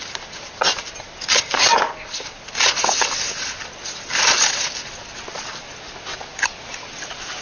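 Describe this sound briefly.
A steel cleaver chopping peeled garlic cloves on a wooden chopping board.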